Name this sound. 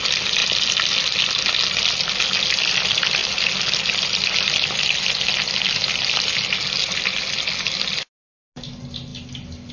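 frying fish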